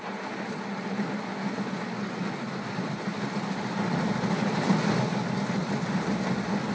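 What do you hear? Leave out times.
Automatic car wash machine running and spraying water over the car, heard from inside the car: a steady mechanical hum under a wash of spraying water.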